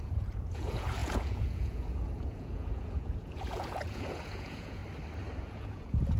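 Wind buffeting the microphone over small waves washing onto a sandy shore, with louder buffeting near the end.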